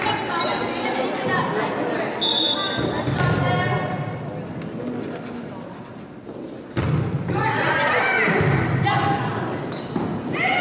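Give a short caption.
Volleyball being hit and thudding on a gym floor amid the voices of players and spectators in a large gymnasium.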